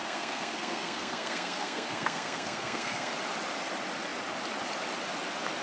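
Steady rush of a shallow, rocky river flowing over rapids.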